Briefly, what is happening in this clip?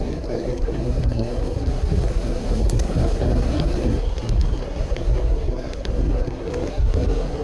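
Wind buffeting the camera's microphone as a fatbike rides over snow, an uneven rumble that swells and dips, with scattered light clicks and rattles from the bike.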